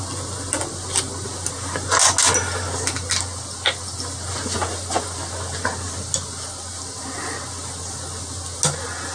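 Hex key undoing the two screws of a Boxford lathe's cross slide nut: small scattered metallic clicks and ticks, the loudest a sharp double click about two and a half seconds in, over a faint steady low hum.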